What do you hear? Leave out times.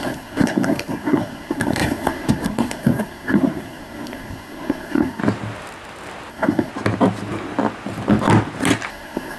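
A screwdriver scraping and clicking against the metal staples of a cardboard box as they are pried out.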